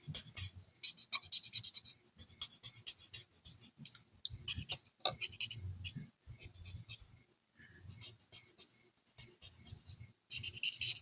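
Stampin' Blends alcohol marker scratching across white cardstock in quick, short coloring strokes: faint and scratchy, coming in runs with short pauses, and loudest in a burst of strokes near the end.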